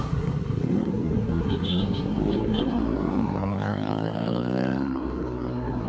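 Motorcycle engine running under way, its pitch rising and falling as the speed changes, over a low rumble of wind on the mic. A few short high beeps come about one and a half to two and a half seconds in.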